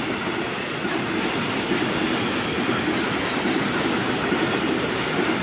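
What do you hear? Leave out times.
Freight train of tank wagons hauled by an electric locomotive running through, its wheels clattering steadily over the rails.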